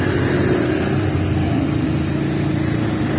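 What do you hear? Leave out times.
Steady road traffic noise, with the low, even hum of motor vehicle engines running.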